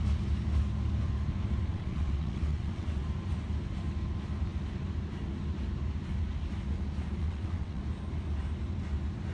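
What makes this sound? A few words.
freight train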